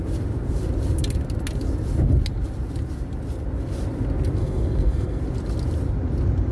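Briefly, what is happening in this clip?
Car cabin noise while driving: a steady low rumble of engine and tyres on the road.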